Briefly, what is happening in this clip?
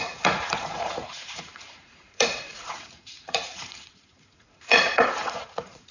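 A white serving spoon stirring chopped fruit coated in whipped cream in a cut-glass bowl: uneven clinks and scrapes of the spoon against the glass, coming in clusters of strokes with short pauses.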